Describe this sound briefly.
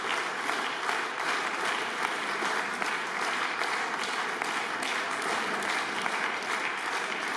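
An audience applauding.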